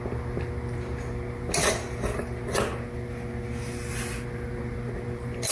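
Metal parts being handled, with light clicks about one and a half and two and a half seconds in and a louder clatter of metal on metal about five and a half seconds in as the cylinder head comes off a Honda Grom's single-cylinder engine, over a steady low hum.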